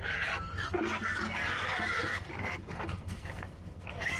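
Trapped wild hogs squealing, with one long squeal about one and a half seconds in and another shorter one near the end.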